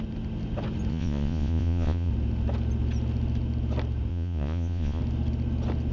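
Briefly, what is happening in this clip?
Car driving on a snow-covered highway, heard from inside the cabin: a steady low rumble of engine and tyres that swells in places, with frequent sharp ticks and knocks at uneven intervals.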